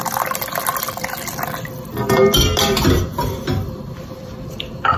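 Chicken broth being poured from a kettle into a pot, a steady splashing pour that stops about one and a half seconds in. A few knocks follow as the kettle is set down on the stovetop, and one more light knock near the end.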